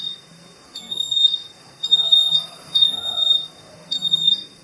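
Buzzer of an Arduino Pro Mini milk-boiling detector beeping a single high tone about once a second, each beep about half a second long. It is the alarm that the boiling milk has risen toward the top of the pot. The beep is a little weak, which the maker puts down to a low battery.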